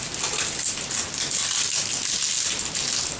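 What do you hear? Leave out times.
A dog playing with a crinkle toy that has a plastic, trash-bag-like liner inside.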